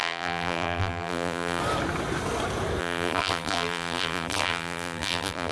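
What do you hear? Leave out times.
Skateboard on concrete.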